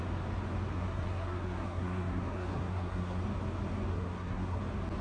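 Steady low mechanical hum with an even hiss from a cruise ship's machinery and ventilation, unchanging throughout.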